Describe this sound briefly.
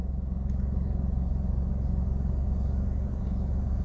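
Steady low rumble of a car running, heard inside the cabin, with a constant low hum over it.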